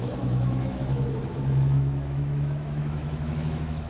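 Mercedes-Benz Actros tractor unit's diesel engine running loud as the truck drives off. It is a steady drone that steps up slightly in pitch about one and a half seconds in, then falls away near the end.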